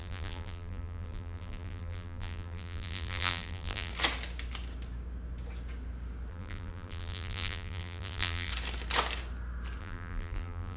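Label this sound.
foil wrapper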